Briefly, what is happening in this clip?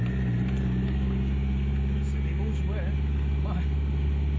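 Nissan Silvia S13 drift car's engine idling steadily, heard from inside the cabin.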